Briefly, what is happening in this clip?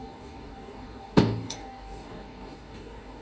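Espresso tools and a ceramic cup being set down on a counter.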